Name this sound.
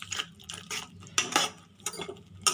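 spatula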